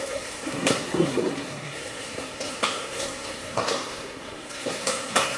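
Scattered light clicks and knocks of kitchen containers being handled, including a jar with a green lid.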